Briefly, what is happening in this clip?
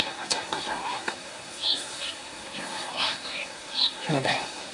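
A person whispering softly in short breathy bursts.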